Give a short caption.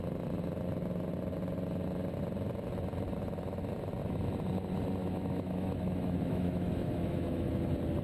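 Shifter kart's two-stroke racing engine running hard under load, its pitch rising and falling as it speeds up and slows through the corners.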